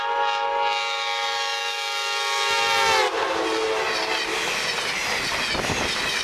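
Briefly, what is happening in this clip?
A passing Northeast Regional train led by an AEM7 electric locomotive blasting its K5LA multi-chime air horn.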